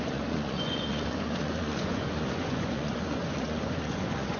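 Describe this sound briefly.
Tour boat's motor running steadily under way, a constant low hum, with water rushing along the hull.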